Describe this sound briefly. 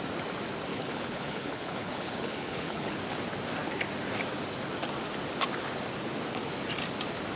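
Crickets chirring at night in a steady, unbroken high-pitched drone, faint overall. A few brief faint clicks come now and then.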